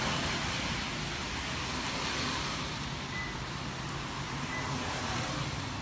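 Steady outdoor background noise, a wind-like hiss on the microphone, with a couple of faint short high beeps partway through.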